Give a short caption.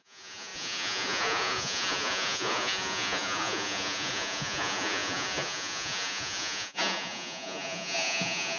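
GN 3021C thermoforming machine running: stretches of steady air hiss alternate with stretches of irregular mechanical clicks and knocks from the cycling forming and trimming stations. The sound breaks off abruptly several times where clips are cut together.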